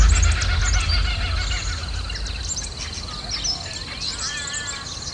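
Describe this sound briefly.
Outdoor ambience of birds chirping and calling.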